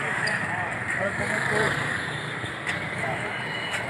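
Busy street noise: several people talking in the background over a steady hum of passing traffic.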